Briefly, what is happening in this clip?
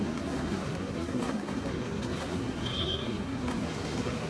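Boat motor running steadily with a low drone, over the rush of water past the hull.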